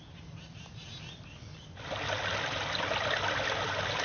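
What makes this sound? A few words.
creek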